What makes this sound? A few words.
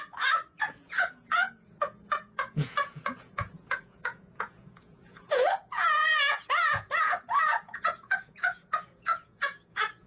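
laughter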